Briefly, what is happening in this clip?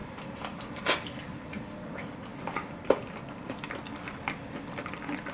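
Crisp toasted sandwich crusts being torn open by hand: soft crackling and crunching of the toasted bread, with a few sharper cracks scattered through.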